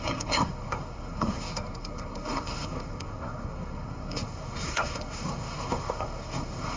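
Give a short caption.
Sparse clicks and light knocks of hands working plastic trim clips and the license-plate lamp sockets and wiring under a car's trunk lid, over a faint steady low hum.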